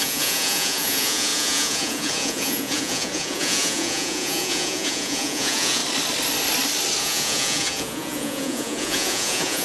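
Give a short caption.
Onboard sound of a rear-wheel-drive RC drift car: the electric motor and gears whining, rising and falling in pitch with the throttle, over a steady hiss of the hard drift tyres sliding on the smooth floor.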